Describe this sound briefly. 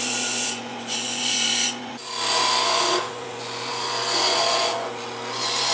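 Wood lathe running with a steady motor hum while hand-held turning tools cut the spinning white oak block, giving stretches of loud scraping, shaving noise that start and stop as the tool is pressed into the wood and lifted off.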